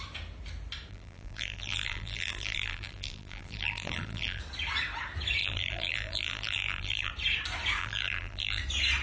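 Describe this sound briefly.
Budgerigars chattering in a rapid, continuous run of short chirps and squawks, the warbling of a courting pair.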